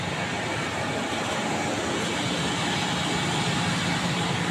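Steady mechanical drone: a constant low hum under an even hiss, unchanging in level.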